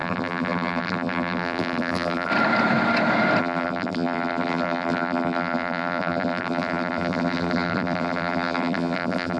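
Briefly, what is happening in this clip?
Tractor-driven Ditch Angel rotary ditcher at work: the spinning cutting wheel chews through soil and throws it out in a continuous rushing, crunching noise over the steady hum of the tractor engine.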